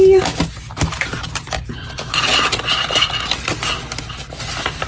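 A woman's voice holds one note for about a second, then paper bills and a clear plastic cash envelope are handled, with faint rustling and small clicks.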